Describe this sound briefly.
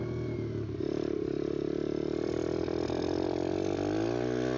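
Tao Tao DB17's 125 cc single-cylinder four-stroke engine being ridden and accelerating, its pitch climbing and dropping back at each upshift.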